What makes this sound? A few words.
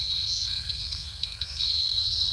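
cricket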